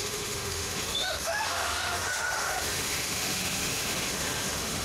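A rooster crowing once, about a second in, for roughly a second and a half.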